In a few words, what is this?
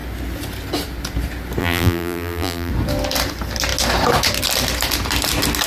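foil wrapper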